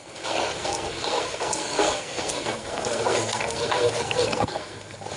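Gravel bike ridden slowly over soft, bumpy grass: tyre noise with scattered clicks and rattles from the bike.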